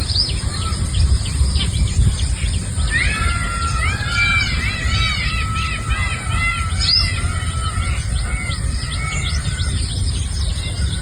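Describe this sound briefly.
Steady low outdoor rumble.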